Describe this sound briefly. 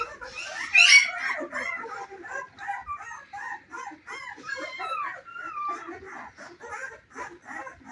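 Young Cane Corso puppies whimpering and squeaking in a near-continuous chorus of short high cries.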